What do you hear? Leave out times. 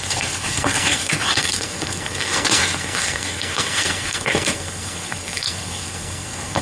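Scattered soft taps and rustles of a feathered cat teaser flicked and dragged over a foam floor mat during cat play.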